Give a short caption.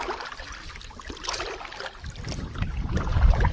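Kayak paddle strokes.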